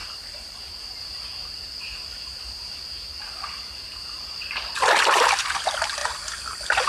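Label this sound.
stream water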